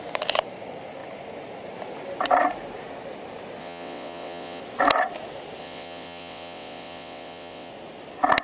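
Steady rushing of a muddy flooded river, broken by a few short loud knocks spaced two to three seconds apart.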